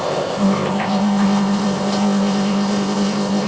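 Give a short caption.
Crane's engine and hydraulics running with a steady hum that holds one pitch.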